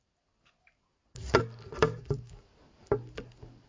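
Phone handling noise on its microphone: a run of sharp knocks and clicks, about five strong ones, over a low hum as the phone is held and adjusted.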